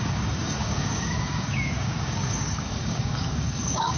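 Steady outdoor background with a low rumble and an even high hiss. A faint thin whistling call rises about one and a half seconds in, and one short sharp call-like sound comes about three and a half seconds in.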